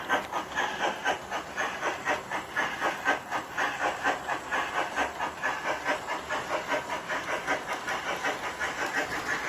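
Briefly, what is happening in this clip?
Model steam locomotive and train running on three-rail O-gauge track: a steady, rhythmic clickety-clack of wheels and motor.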